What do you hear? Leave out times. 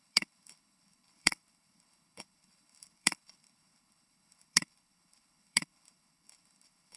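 Computer mouse clicks.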